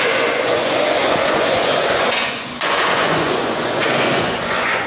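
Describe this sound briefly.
Skateboard wheels rolling over concrete, a steady rough rumble broken by a few sharp clacks of the board.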